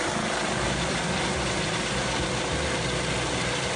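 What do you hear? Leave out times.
Eurocopter EC135 air-ambulance helicopter lifting off and climbing away overhead: loud, steady rotor and turbine noise.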